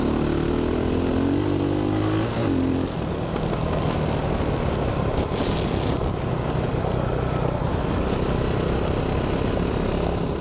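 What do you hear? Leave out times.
Quad bike (ATV) engine running under way, its pitch rising and falling again and again as the rider opens and closes the throttle.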